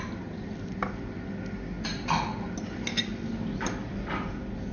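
Metal fork and spoon clinking and scraping against a ceramic plate while picking apart pieces of boiled sheep's head and trotters, with about six separate clinks, the loudest a little past two seconds in. A steady low hum runs underneath.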